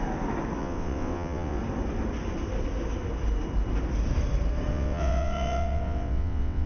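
New York City Subway R32 train pulling into an underground station and slowing to a stop: a steady rumble of wheels on rails, with a short high-pitched squeal about five seconds in.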